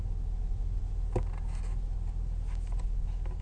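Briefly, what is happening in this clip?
Scattered small clicks and scratches of a metal-tipped pokey tool (awl) prodding a hair elastic through a punched hole in a board journal cover.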